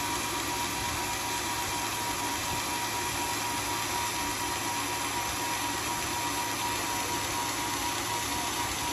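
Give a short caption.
Homemade band sawmill running steadily, a constant machine drone with a thin whine on top.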